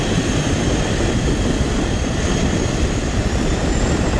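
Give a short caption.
Boeing 757-200 airliner's two Pratt & Whitney PW2000-series turbofans running through the rollout after landing: a steady jet rush with a faint high whine, some tones slowly gliding in pitch.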